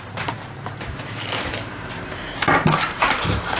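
A deck of playing cards handled and slid into its paperboard tuck box: faint taps and rustles, then a run of sharper clicks and scrapes about two and a half seconds in.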